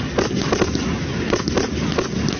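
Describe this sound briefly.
Fireworks display.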